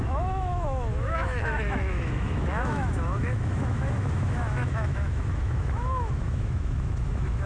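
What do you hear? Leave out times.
Rushing freefall wind buffeting the camera microphone in a loud, steady rumble, with voices crying out over it now and then.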